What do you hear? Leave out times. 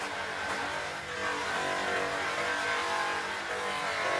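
Bench grinder fitted with a buffing wheel, its motor running while a wooden cricket bat is rubbed against the spinning wheel.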